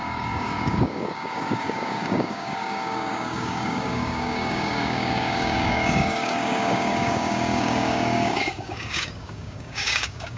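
A motor runs with a steady, even hum that grows slightly louder and stops abruptly about eight and a half seconds in, followed by a few scattered knocks and clicks.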